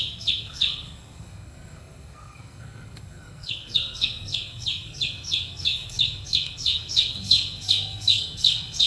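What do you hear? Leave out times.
Baby chicks peeping.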